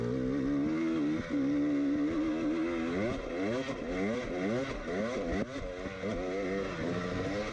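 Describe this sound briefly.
KTM 300 two-stroke dirt bike engine heard from on board, revving up and down as the throttle is opened and closed.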